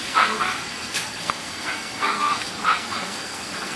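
A dog barking: a few short barks, one just after the start and a cluster around two to three seconds in.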